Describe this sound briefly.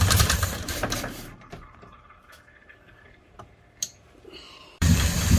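Jaguar Mk2's 3.8-litre XK straight-six engine running, its pitch rising and falling unevenly.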